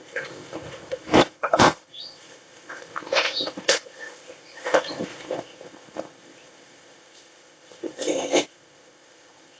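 Plastic lid of a tub of paste being twisted and popped open: two sharp, loud clicks about half a second apart near one and a half seconds in, then scattered scraping and rustling of the tub being handled.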